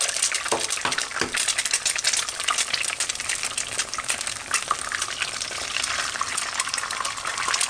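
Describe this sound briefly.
Food frying in a pan, with hot oil sizzling and crackling around fried eggs.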